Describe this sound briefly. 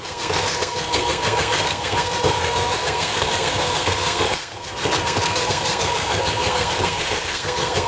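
Circa 1923 Brunner air compressor pumping, flat-belt driven by its original Westinghouse electric motor, running steadily as it builds up pressure, with a few brief drops in level.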